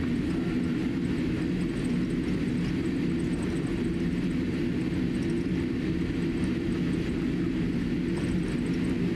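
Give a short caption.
Cabin noise of a Boeing 787-8 taxiing: a steady hum from its GEnx-1B turbofans at low taxi power and the cabin air system, with a few low droning tones that do not change.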